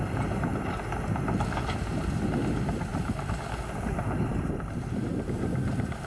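Small Komatsu crawler dozer's diesel engine running steadily under load as it pushes soil, a constant low rumble with faint light rattling over it.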